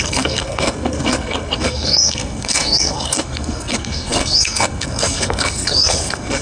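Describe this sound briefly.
Close-miked eating: repeated short, crisp crunches and chewing as a person bites into raw cucumber and eats spicy seafood salad.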